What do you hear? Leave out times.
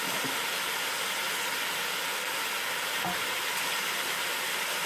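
Cubed carrots and potatoes sizzling in a stainless steel pot.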